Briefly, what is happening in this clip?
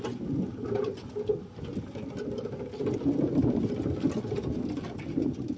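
Motorcycle engine running at low speed as the bike rolls slowly on steel-drum rollers in place of its wheels.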